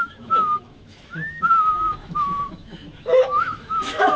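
A man whistling a tune through pursed lips: a run of separate notes around one pitch, some held and a few sliding upward. Crowd noise comes in near the end.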